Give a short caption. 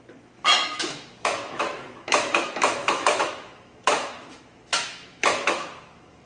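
Sharp metal knocks, about a dozen in irregular runs, each ringing briefly: a 1/8-inch steel plate being set and knocked into place between the steel rollers of a plate-rolling machine.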